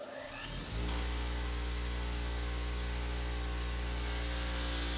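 Bench grinder motor spinning up over the first second, then running at speed with a steady hum. About four seconds in, a high grinding hiss joins as a crimp connector is held to the wheel to grind off its plastic insulation.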